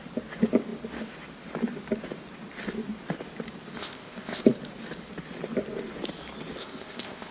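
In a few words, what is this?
footsteps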